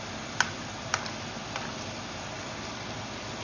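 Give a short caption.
Chicken, cabbage and potato stew simmering in a wok with a steady hiss.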